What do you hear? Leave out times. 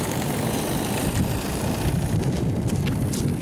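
Live-steam model truck's small steam engine running as it drives, a steady fast beat of exhaust.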